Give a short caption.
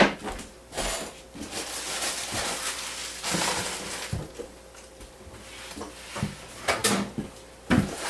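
Wooden rolling pin working pie dough on a floured wooden counter.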